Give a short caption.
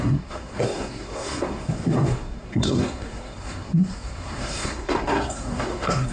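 Chopsticks and spoons clinking and scraping against ceramic bowls during a meal: scattered light clinks.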